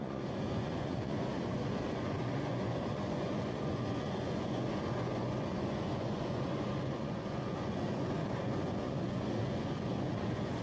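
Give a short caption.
Airbus CC-295 Kingfisher's two Pratt & Whitney PW127 turboprop engines running with the aircraft on the ground.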